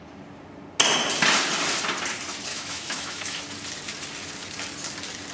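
SocomGear Noveske N4 gas blowback airsoft rifle firing a rapid burst that starts suddenly about a second in, then thins out into scattered clicks.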